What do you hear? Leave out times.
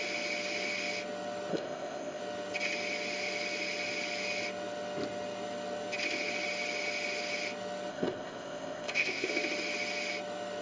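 CNC lathe boring out the bore of a cast-iron Holset HX35 turbine housing with a boring bar under coolant. The spindle gives a steady whine.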